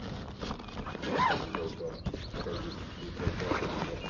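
A nylon sports backpack being handled and rummaged through: fabric rustling and light, irregular knocks from the gear inside.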